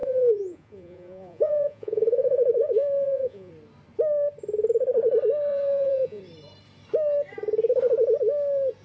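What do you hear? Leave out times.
Male Barbary dove (puter) in breeding condition cooing to call a female.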